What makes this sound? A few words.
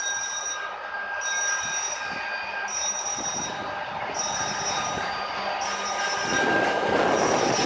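train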